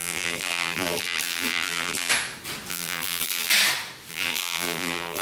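A rolling cosmetology kit trunk being handled and opened: an irregular run of clicks, knocks and rustles.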